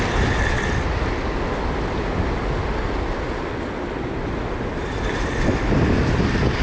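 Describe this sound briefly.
Wind buffeting the microphone, over waves breaking and washing against the rocks of a jetty.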